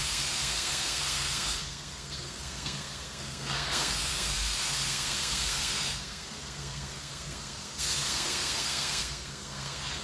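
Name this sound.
spray gun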